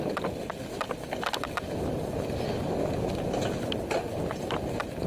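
Mountain bike riding a dirt singletrack over dry leaves: a steady rushing of tyres and wind, with frequent sharp clicks and rattles from the bike, several in quick succession about one and a half seconds in.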